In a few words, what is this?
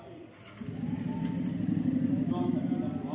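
vehicle engine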